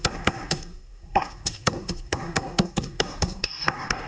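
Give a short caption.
Stone pestle pounding fresh red chilies in a granite mortar to make sambal.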